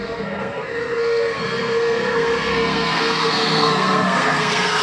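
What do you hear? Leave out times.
Formula 1 cars' V6 turbo-hybrid engines.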